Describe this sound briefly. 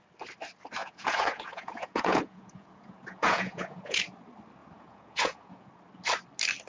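Sealed trading card packs and cards being opened and handled on a table: scattered short crinkles, tearing, taps and scrapes, with quieter gaps between them.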